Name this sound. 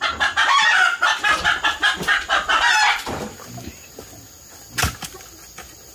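rooster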